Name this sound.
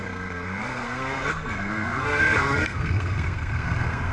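dirt bike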